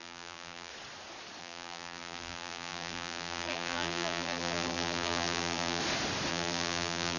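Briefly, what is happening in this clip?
Sea waves surging into a narrow rocky gully, a continuous rush of churning surf.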